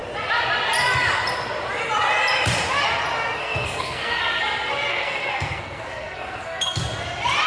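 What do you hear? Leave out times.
Indoor volleyball match: the ball being struck and bouncing, voices shouting and cheering, and several short, high referee whistle blasts, all echoing in a large gym.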